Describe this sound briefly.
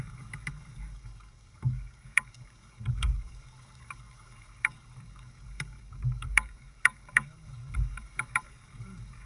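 Wind buffeting the microphone and water rushing along the hull of a J/24 keelboat under sail, with scattered sharp clicks and knocks.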